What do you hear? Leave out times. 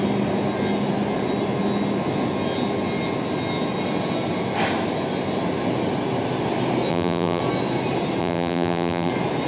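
Large lathe turning a grooved steel rolling-mill roll, the tool cutting steadily into the metal with a loud, even machining noise.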